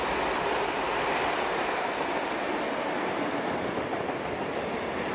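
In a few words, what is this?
freight train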